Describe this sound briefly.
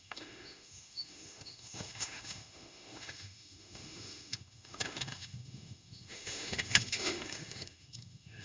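Scattered light knocks and scrapes of firewood being handled and pushed into the firebox under a cinder-block fish smoker.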